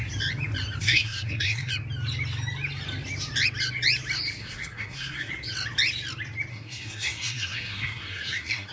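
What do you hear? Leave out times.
Cockatiels in a nest box chirping rapidly and continuously in short, high notes.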